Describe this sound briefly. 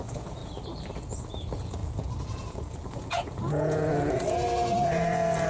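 Pekin bantam hens making drawn-out, pitched calls while pecking at feed.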